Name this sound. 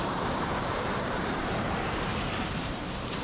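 ocean waves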